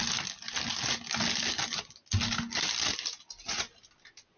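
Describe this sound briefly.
Cellophane wrapper of a baseball card pack crinkling and tearing as it is handled and opened, in several spells of rustling.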